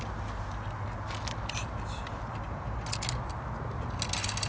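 Scattered light clicks and scrapes from fishing line and a tip-up's spool being handled at the ice hole, over a steady low hum.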